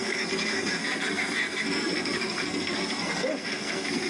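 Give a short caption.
Potter's wheel running steadily: a continuous mechanical whir with a faint steady hum, while wet clay is shaped on it.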